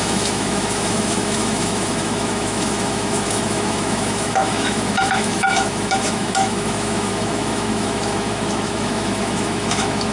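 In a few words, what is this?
frying pan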